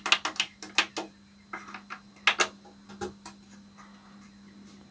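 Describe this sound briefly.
Plastic front-panel push buttons of a 1980s Hinari DP1 CD player clicking as they are pressed and released, in several quick clusters of faint clicks.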